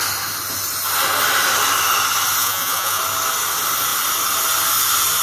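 Dental suction held in a patient's mouth, hissing steadily; the hiss grows brighter and a little louder about a second in.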